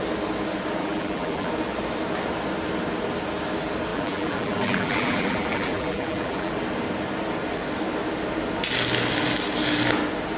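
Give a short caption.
Propane torch burning with a steady hiss as it heats a cast iron exhaust manifold, the preheat before welding.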